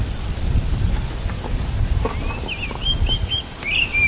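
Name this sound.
nature ambience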